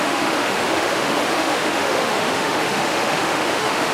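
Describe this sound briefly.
Fast, high river water rushing over rocks through a shallow riffle: a steady, even rush.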